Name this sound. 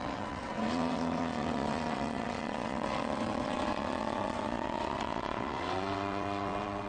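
electric ducted fan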